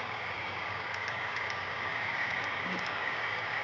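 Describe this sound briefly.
Model freight train rolling past on the layout track: a steady running rattle of small wheels and cars with light clicking.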